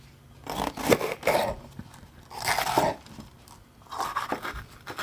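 Kitchen knife cutting through a raw green bell pepper on a wooden cutting board: crisp crunching cuts in three bursts, about a second in, around the middle, and through the second half.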